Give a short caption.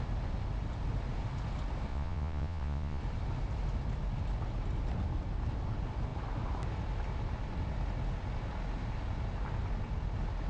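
Steady rumble of a car driving on a gravel road: tyre and road noise with wind on the microphone, and a few faint ticks scattered through it.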